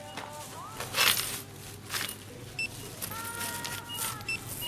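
Thin plastic grocery bag rustling as items are packed into it at a checkout, the loudest crackle about a second in. A few short, high beeps from the checkout register come in later.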